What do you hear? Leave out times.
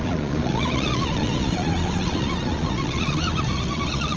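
Whine of a Red Cat Gen 7 RC rock crawler's electric motor and gears under load on a climb, the pitch wavering up and down as the throttle is worked, over a steady low rumble.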